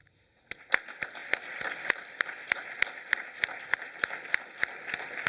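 Audience applauding, starting about half a second in, with one person's hand claps close to the microphone standing out sharply at about three a second.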